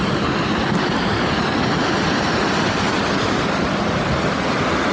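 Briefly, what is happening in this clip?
Steady rushing of a mountain creek pouring over rocks, with a few small knocks.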